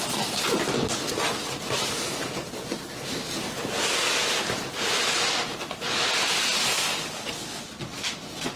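Cardboard box being handled and a stack of foam packing blocks slid out of it: rustling and scraping, with two long scraping swells in the middle as the foam drags against the cardboard, and a single sharp knock near the end.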